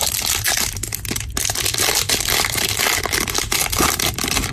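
Foil trading-card pack wrapper being torn open and crinkled, with cards being handled. The crackling and tearing runs almost without a break, then stops just before the end.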